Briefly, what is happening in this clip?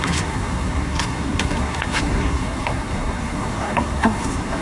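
Scattered light clicks and taps of plastic parts being handled and fitted at a car's gear lever, over a steady low background rumble.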